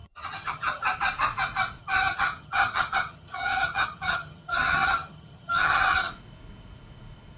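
Male green junglefowl calling: a fast run of short notes, about eight a second, for roughly a second and a half, then a few longer, louder call notes, the last ending about six seconds in.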